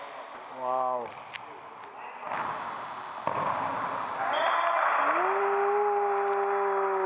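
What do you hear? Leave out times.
Sounds of a futsal match in a sports hall: voices shouting.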